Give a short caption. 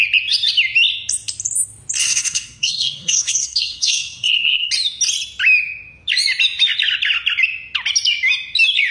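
Chestnut-capped thrush (anis kembang, Geokichla interpres) singing loudly.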